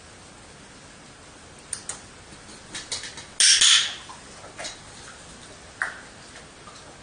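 Dog-training clicker pressed and released: a sharp double click about three and a half seconds in, by far the loudest sound. Lighter scattered ticks before and after it come from the dog's claws on the tile floor and the steel bowl.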